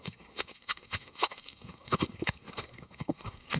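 Small hard cured-resin cat-paw pieces being handled: an irregular run of light clicks and taps as they knock against each other and the tabletop, with the loudest click about three and a half seconds in.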